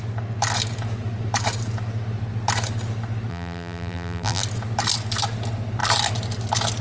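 Bearded dragon biting down on a live giant horned hissing cockroach, crunching through its hard shell. Single crunches about a second apart quicken into a run of rapid crunches in the second half.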